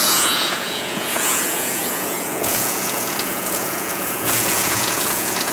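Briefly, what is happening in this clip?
Shop vacuum running steadily as it sucks ash out of the bottom of a kamado grill, with scattered clicks and rattles throughout.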